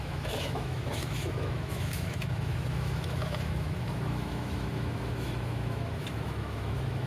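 Steady low rumble of a motor vehicle's engine running close by, with a few light clicks of chopsticks and tableware.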